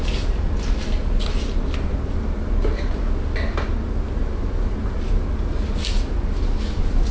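Scattered light clicks and rustles of close handling over a steady low rumble, with one sharper click about six seconds in.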